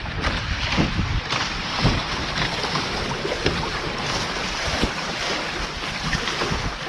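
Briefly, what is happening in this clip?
Wind buffeting the microphone over the rush of water along the hulls of a Taipan 5.7 catamaran under sail, with a few brief splashes of spray.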